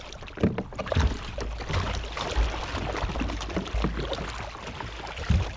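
Water splashing and sloshing against the side of a kayak as a hooked conger eel thrashes at the surface, in irregular splashes.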